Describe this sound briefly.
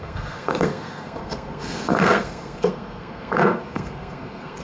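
Scattered short clicks and knocks, about eight in all.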